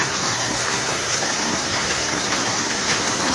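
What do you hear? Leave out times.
Muddy flash-flood water rushing fast down a narrow stone-walled channel.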